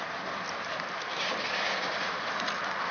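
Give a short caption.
Centerbeam flatcars loaded with lumber rolling along the track as they are shoved with no locomotive on the leading end: a steady noise of steel wheels on rail with a few faint clicks, growing a little louder as the cars come closer.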